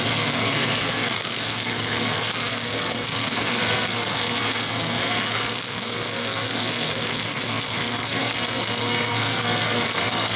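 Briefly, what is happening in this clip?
MIG welding arc on carbon steel pipe, a steady crackling hiss as a bead is run around the pipe-to-flange joint.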